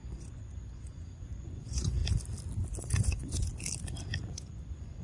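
A burst of scratchy rustling, scraping and crackling starting about one and a half seconds in and running for roughly three seconds, over faint forest background.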